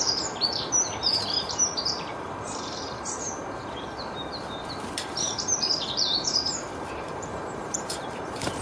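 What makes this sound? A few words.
bird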